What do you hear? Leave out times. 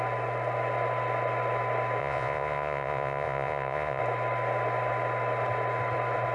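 Binatone 5-star CB radio's speaker sounding a weak received signal: a steady test tone from the signal generator buried in loud receiver hiss, over a low hum. The signal is only about a quarter to a third of a microvolt, near the limit of the receiver's sensitivity, as its receive alignment is tweaked.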